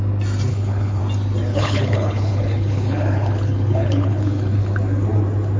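Coffee poured from a glass coffee-maker carafe into a metal-lined insulated tumbler: a steady liquid pour, over a low steady hum.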